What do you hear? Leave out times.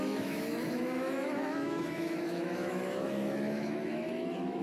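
Superbike racing motorcycles accelerating hard out of a tight corner one after another, several engines heard at once. Each engine note rises in pitch and drops back at every gear change, over and over.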